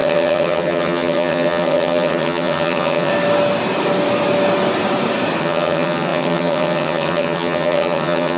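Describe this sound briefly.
Multi-layer extrusion coating and laminating line running: a steady machine noise with a steady whine held at one pitch.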